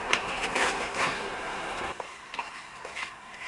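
A wooden spatula scraping fried eggs off a hot stainless steel pan while they sizzle; the eggs are stuck and break up as they are pried loose. About two seconds in, the sizzle and a steady hum stop, followed by a few light knocks.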